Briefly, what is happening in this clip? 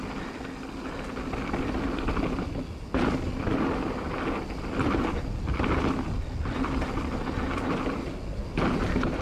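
Mountain bike on Maxxis Minion tyres ridden fast down a dirt and stone trail: a continuous rough rumble of tyres on the ground, with frequent sharp knocks and rattles from the bike over bumps and roots. The noise briefly drops out a few times along the way.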